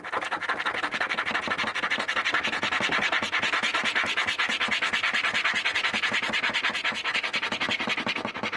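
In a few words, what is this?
scratch card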